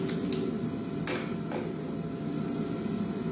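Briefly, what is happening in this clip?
A few sharp knocks as a heavy shock absorber is handled and set down on a wooden workbench, over a steady low hum.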